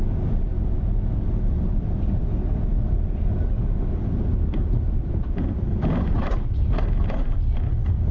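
Steady low rumble of a moving vehicle heard from on board, with a few short sharper sounds about six to seven seconds in.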